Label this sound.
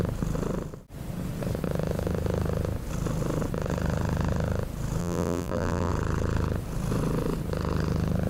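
cat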